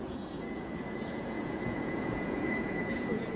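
Tram pulling in, its wheels squealing in one high steady tone from just under half a second in, over a low rumble.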